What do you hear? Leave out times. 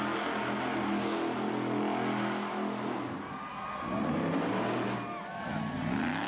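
Monster truck engine running loud and steady.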